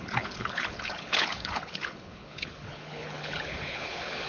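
A quick run of light clicks and knocks in the first two seconds, then a steady rushing of wind on the microphone that grows slightly toward the end.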